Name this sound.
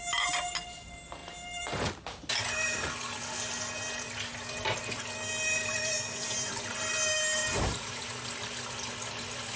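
mosquito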